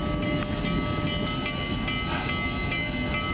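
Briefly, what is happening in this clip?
A train led by Union Pacific steam locomotive No. 844 rolls slowly past. It makes a steady low rumble.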